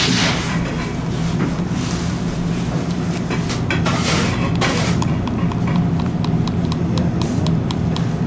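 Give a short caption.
Light kitchen handling sounds: scattered clinks, taps and rubs of utensils and containers.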